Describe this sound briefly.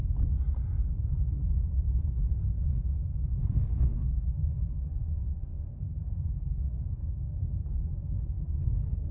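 Car driving on a rough, patched road, heard from inside the cabin: a steady low rumble of tyres and running gear, with a few brief knocks scattered through.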